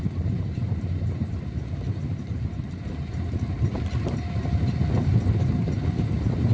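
Wind buffeting the microphone of a handlebar-mounted camera while riding a bicycle along a road: a heavy, uneven low rumble that rises and falls with the gusts.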